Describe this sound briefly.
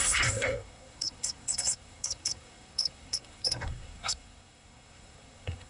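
Hoopoe chicks in a nest box giving loud, shrill hissing calls mixed with clicking scuffles.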